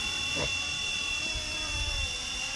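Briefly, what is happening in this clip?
Flywing FW450 electric RC helicopter in flight, its motor and rotors giving a steady high whine that wavers slightly in pitch, over a low rumble.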